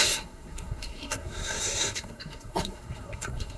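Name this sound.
eating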